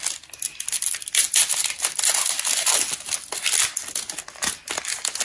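Plastic wrapper of a hockey-card pack crinkling and rustling in irregular bursts as it is handled and opened, sparse at first and busier from about a second in.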